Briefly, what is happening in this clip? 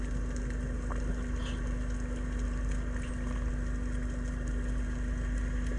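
Underwater hum of a boat engine: a steady low drone with a constant tone.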